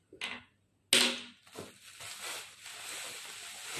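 Plastic bubble-wrap packaging being handled and crumpled: a sudden loud rustle about a second in, then continuous crinkling and crackling.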